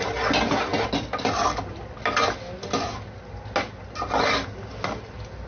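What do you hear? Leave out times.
A metal ladle stirring boiled mung and moth beans into a sizzling fried masala in a metal pot, scraping the pot in repeated, irregular strokes.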